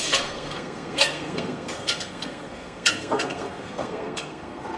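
Irregular sharp metallic clinks and clicks, about one a second, the loudest about three seconds in, over a faint steady hall background: metal parts and tools being handled at an engine assembly station.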